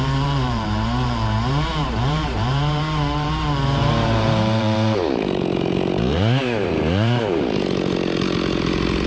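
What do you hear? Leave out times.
Chainsaw revving up and down.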